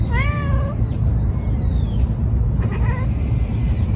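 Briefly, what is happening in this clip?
Tabby-and-white stray cat meowing repeatedly, about eight separate meows, some long and drawn out, others short.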